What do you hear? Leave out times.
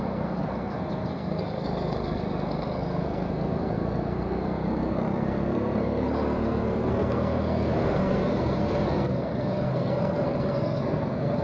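Onboard sound of a rental go-kart's small engine running hard, its pitch rising and falling as the kart accelerates and slows, with other karts running close by.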